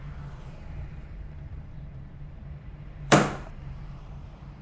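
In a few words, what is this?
bang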